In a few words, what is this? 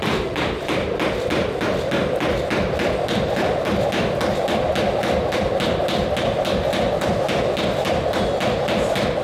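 punches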